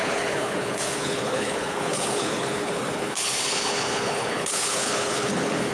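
Badminton rackets striking a shuttlecock back and forth in a rally: five sharp cracks, about one every second and a quarter, echoing in a large hall.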